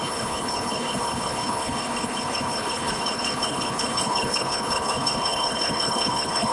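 JOYSUNG FDG4500 portable circular mill face-milling a large steel flange: a steady machine whine with a fast, even chatter from the face mill cutter that grows louder over the second half.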